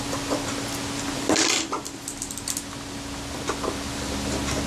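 Small metal tools clicking and tapping against a Kodak Retina IIIc shutter assembly during reassembly, with one short, louder metallic clink about one and a half seconds in and a few faint ticks after it.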